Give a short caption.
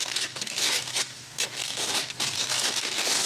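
Aluminium foil pack being cut open with a pocket knife: irregular crinkling and tearing of the foil, over a steady low hum.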